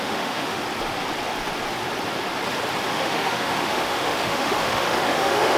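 Mountain creek rushing and splashing over boulders: a steady rush of water that grows gradually louder.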